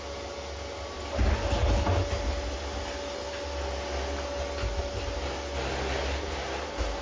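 Neato D7 robot vacuum running off-screen with a steady whining hum. A sharp knock comes about one and a half seconds in, followed by a few smaller knocks.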